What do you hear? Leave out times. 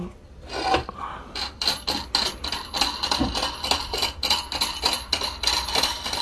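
Hands fitting a spool onto a kite-line winding machine.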